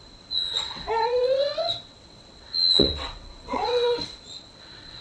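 Dog whining: a long rising whine about half a second in and a shorter one a little after the middle, with a sharp knock in between.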